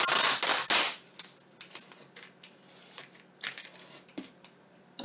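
Clear packing tape pulled off its roll in one loud rasping screech of about a second and a half, followed by a few faint crackles.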